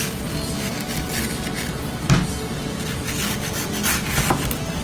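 A single sharp knock on a plastic cutting board a little over one and a half seconds in, as the mango is set down or the knife meets the board, then soft scraping as a kitchen knife cuts into the mango near the end.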